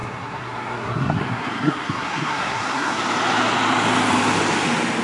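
A road vehicle passing by: a steady rush of engine and tyre noise that swells to its loudest about two-thirds of the way through, then eases. Wind buffets the microphone with a few low thumps.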